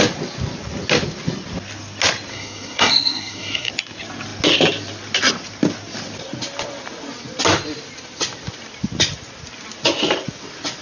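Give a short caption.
Meat being chopped with a blade on a wooden log.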